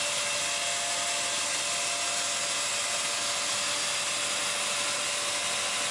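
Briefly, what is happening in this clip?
Weinig Profimat 22N four-sided planer-moulder running light just after start-up, its cutter spindles spinning with a steady high whine of several tones.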